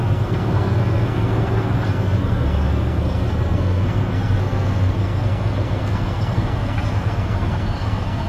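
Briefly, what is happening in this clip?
Heavy diesel construction machinery running steadily with a deep engine drone.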